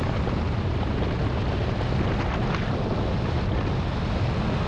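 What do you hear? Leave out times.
Wind buffeting the microphone of a camera on a moving bicycle: a loud, steady low rumble.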